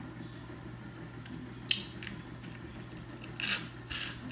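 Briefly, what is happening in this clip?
Mukbang-style close eating: biting and chewing shellfish from a seafood boil held in the hands, with scattered short wet clicks and crackles, over a steady low hum.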